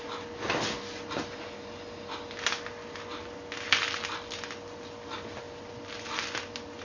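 Crust of a freshly baked loaf crackling as it is squeezed by hand: irregular crisp crackles, loudest about four seconds in.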